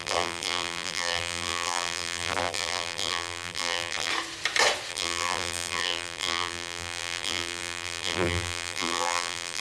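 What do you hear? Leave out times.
Metal slotted ladle scraping and knocking against a metal kadai as chopped vegetables are stir-fried, over a steady light sizzle.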